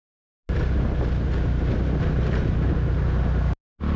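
Motorcycle engine running, with wind noise on the microphone. It starts abruptly just under a second in and drops out for a moment near the end, then resumes.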